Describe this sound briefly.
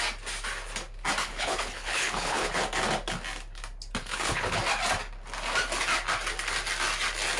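Inflated latex modelling balloons squeaking and rubbing against each other as they are twisted and pressed together, a loud, dense crackle broken by brief pauses.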